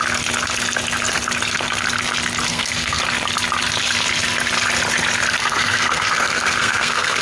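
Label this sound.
frying chicken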